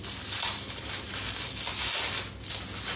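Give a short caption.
Dry, papery onion skin being peeled off by hand, crackling and rustling in several short bursts.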